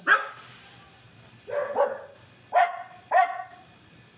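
A dog barking: about five short, loud barks at uneven intervals, two of them close together near the middle.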